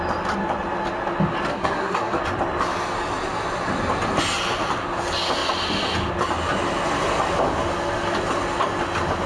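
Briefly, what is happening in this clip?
Automatic premade-bag packaging machine for dog and cat food running, a steady mechanical clatter and hum. Several short hisses of air from its pneumatic cylinders come at irregular intervals.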